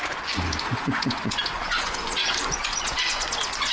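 Domestic ducks dabbling in wet mud for grain, making quick, irregular wet clicks and slurps with their bills. A few soft, low sounds come about a second in.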